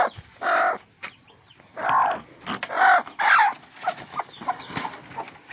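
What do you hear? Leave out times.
Chickens clucking.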